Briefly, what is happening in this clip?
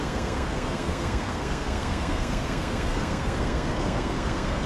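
Ocean surf breaking on a rocky shoreline: a steady wash of waves.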